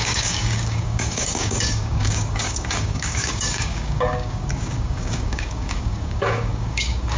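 Stainless-steel colander knocking and scraping on a non-stick pan as soaked white corn kernels are tipped out into coconut water, with faint scattered clinks. A spoon stirs in the pan near the end.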